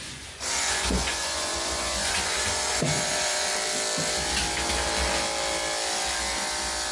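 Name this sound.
hair clippers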